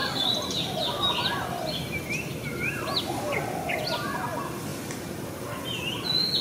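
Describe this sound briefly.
Birdsong outdoors: several birds chirping and twittering.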